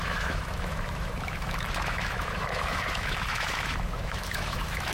sea weaves through black mussels
Trieste, Italy, 8 September 2013, 16:41